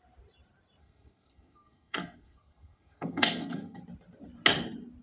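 Knife cutting a block of tempe against a wooden board, the blade knocking sharply on the wood three times about a second apart.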